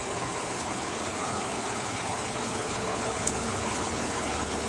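Fire engine's diesel engine running and road noise heard from inside the cab while it is driven, a steady low drone that grows louder near the end.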